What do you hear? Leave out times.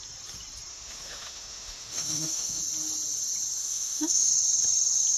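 Insects chirring in a steady high-pitched drone.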